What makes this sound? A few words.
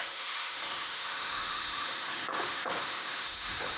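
knocking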